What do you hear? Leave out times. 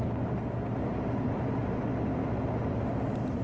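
A car on the move: steady engine and tyre drone heard from inside the cabin, with a low hum throughout.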